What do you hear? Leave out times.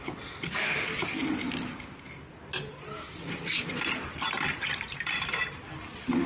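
A small child's hands splashing in a steel pan of water and working dough in a steel bowl.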